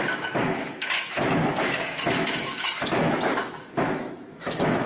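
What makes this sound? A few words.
stamping press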